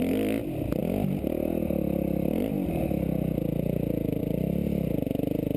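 Yamaha YZ250F's single-cylinder four-stroke engine revving up and down over the crest of a jump, with a sharp knock about a second in, then dropping to a low, steady throbbing putter as the bike rolls slowly along.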